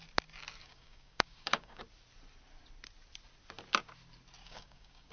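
Scattered sharp clicks and light taps of fishing tackle being handled over a hard plastic lid while a rig is knotted: fluorocarbon line, a split-shot lead and a pair of scissors picked up about three and a half seconds in. A faint low steady hum lies underneath.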